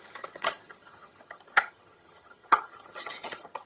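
Light handling of packaging: a clear plastic insert tray being slid out of a cardboard box. It gives soft rustling and scattered small clicks, with two sharper plastic clicks in the middle.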